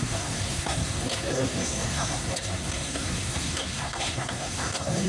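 Shellfish stir-frying in a steel wok with a steady sizzle. A metal spatula scrapes and clacks against the wok several times.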